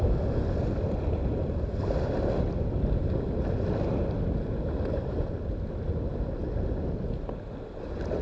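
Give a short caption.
Steady wind rumbling on the microphone over the wash of water.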